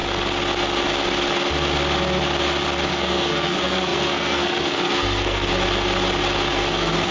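Cessna 172's piston engine and propeller running steadily in flight, heard from inside the cockpit as a constant drone with a steady hum.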